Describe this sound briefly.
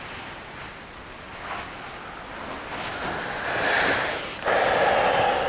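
A person breathing audibly: a few soft breaths.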